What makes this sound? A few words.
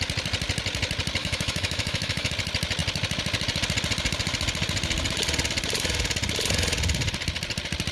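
mini bike engine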